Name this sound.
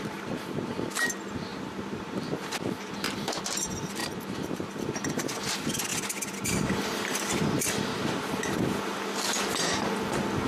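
power tool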